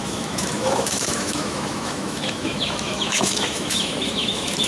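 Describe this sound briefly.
Outdoor ambience: steady hiss with scattered light clicks and rustles.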